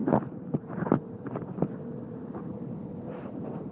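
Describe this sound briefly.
The phone is knocked and shifted against a hard surface.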